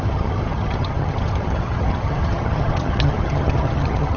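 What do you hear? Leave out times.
Fox squirrel eating sunflower seeds off a wooden plate: scattered small, sharp clicks and crunches as it cracks the seed shells, over a steady low background hum.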